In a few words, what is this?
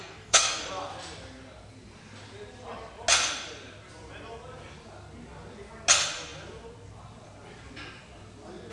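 barbell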